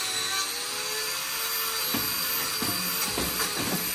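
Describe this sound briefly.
Hand-held angle grinder fitted with a hoof-trimming disc, running steadily while it cuts and shapes a cow's hoof horn. Its pitch keeps dipping and recovering as the disc bites into the hoof and eases off.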